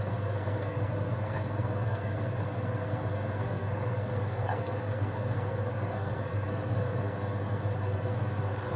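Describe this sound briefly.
Food sizzling in frying pans on a gas hob.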